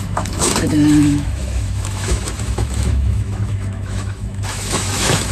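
Plastic wrapping rustling and crinkling in a few short, sharp rustles as a portable speaker is pulled out of its bag, over a steady low hum.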